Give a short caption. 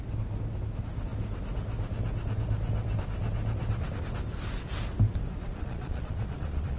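Arteza coloured pencil rubbing faintly on paper, laying down a layer of colour across a background. A few short clicks are scattered through it.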